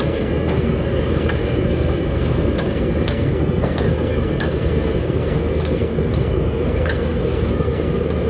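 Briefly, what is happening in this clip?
Chicken and chopped tomatoes frying in oil in a stainless steel wok, sizzling steadily, while a metal spatula scrapes and taps against the wok as it is stirred.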